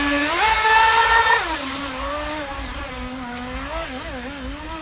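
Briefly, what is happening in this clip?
Homemade RC speedboat's electric motor whining as the boat runs across the water, its pitch rising and falling several times with the throttle.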